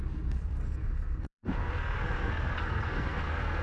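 Land Rover driving on a bush track, a steady engine and road rumble heard from inside the cabin. It cuts out abruptly for a moment about one and a half seconds in, then resumes with more hiss.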